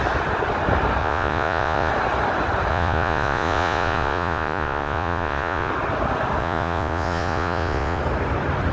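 Steady rumble of passing road traffic. Near the end a low engine hum comes in and grows louder as a vehicle comes closer.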